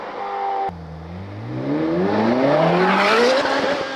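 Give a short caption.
Ferrari F430's flat-plane V8 through an Fi Exhaust, accelerating hard with a high-pitched exhaust note.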